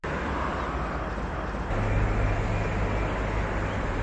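Steady rushing outdoor background noise, with a low hum that comes in more strongly about two seconds in.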